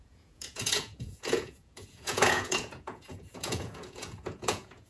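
Makeup brushes and products being rummaged through on a tabletop to pick out a brush: an irregular string of light clicks, knocks and rustles.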